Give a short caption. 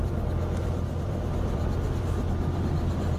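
Helicopter engine and rotor running at idle on the pad, a loud steady drone with a deep hum. Heard from inside the cabin with the door open.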